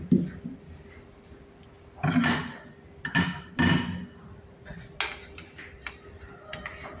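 A metal spoon scraping and clinking against a plastic measuring cup and a glass bowl as powder is scooped and dropped onto chicken. Three louder scrapes come about two to three and a half seconds in, followed by scattered light clicks.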